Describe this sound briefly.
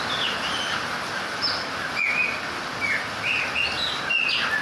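Chopi blackbird singing.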